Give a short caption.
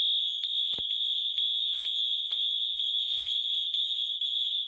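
Wheelock MT and Wheelock RS fire alarm horn strobes sounding a loud, high-pitched horn tone, the MT set to March Time horn, after a pull station was pulled.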